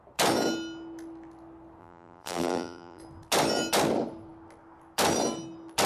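Six single shots from a Desert Tech MDR-X bullpup rifle chambered in .223, fired at an uneven pace. Each shot is followed by a clear metallic ring from the steel gong target it hits. The sound cuts off suddenly just before the end.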